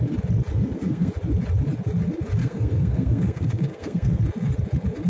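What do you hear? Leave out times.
Airliner cabin noise at a window seat: the jet engines and airflow make a loud, low rumble that flutters rapidly in level, with a faint steady hum above it.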